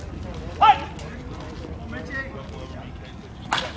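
A short shout from a player on the field about a second in. Near the end comes a single sharp crack of a slowpitch softball bat hitting the ball.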